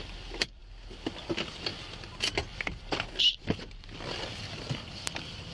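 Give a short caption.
Scattered clicks, knocks and rustling of a police officer moving about and climbing out of a patrol car, picked up by a body-worn camera.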